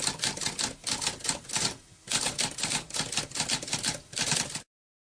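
Typewriter typing: a quick run of sharp key strikes, several a second, with a short pause about halfway through, stopping suddenly a little over four and a half seconds in.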